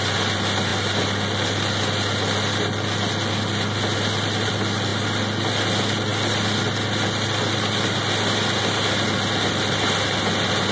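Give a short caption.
Inside a Pontiac GTO driving through torrential squall-line rain: a steady, loud wash of rain and tyre spray over a low engine hum.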